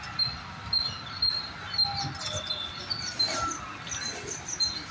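Small birds chirping: short high calls repeat about twice a second, with other calls mixed in, over a faint low background rumble.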